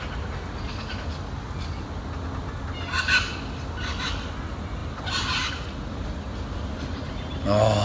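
A few short bird calls over a low steady outdoor hum, the clearest about three seconds in and again about five and a half seconds in.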